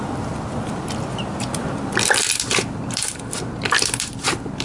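Jelly slime made with instant snow powder, squeezed and squished by hands, giving off sharp crackling clicks. The clicks come in clusters, starting about two seconds in.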